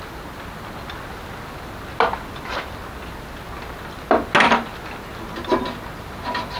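Metal hand tools clinking in a plastic socket set case as a socket or ratchet is put down and another taken out: one sharp clink about two seconds in, two louder ones in quick succession near the middle, then lighter clinks with a faint ring.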